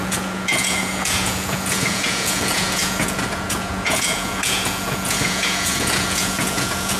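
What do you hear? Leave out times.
Cutting-film coffee capsule filling and sealing machine running.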